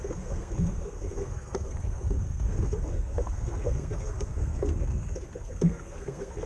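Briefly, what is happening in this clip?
Water rushing and slapping irregularly against the hull of a 12-foot flat iron skiff running downwind through small waves, with wind buffeting the microphone.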